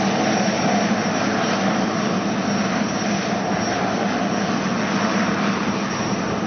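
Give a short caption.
Puma HC.1 helicopter's twin turboshaft engines and main rotor running steadily on the ground before take-off. A constant high turbine whine sits over the rotor and engine noise.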